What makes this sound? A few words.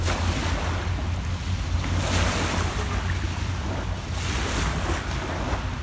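waves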